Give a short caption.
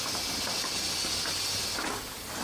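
Air hissing out of a scuba diver's buoyancy compensator jacket through the deflate button on its inflator hose, letting air out of the fully inflated jacket. The high steady hiss slowly weakens, with scattered small clicks and knocks from handling the hose.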